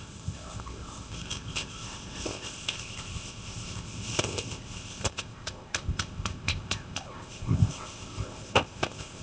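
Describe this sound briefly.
Poultry calling faintly in the background.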